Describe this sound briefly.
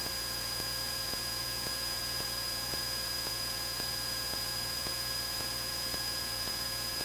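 Steady in-flight cockpit noise of a Cessna 172N, an even hiss with a faint high, steady whine and a few lower steady tones, unchanging throughout.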